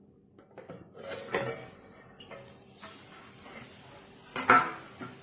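Aluminium lid lifted off a metal kadai with a spatula, metal scraping and clinking, then a louder metallic clank about four and a half seconds in.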